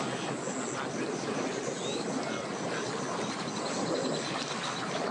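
Sea-Doo personal watercraft's engine and jet pump running steadily at low speed as it backs off the trailer into the water, a continuous even rushing noise.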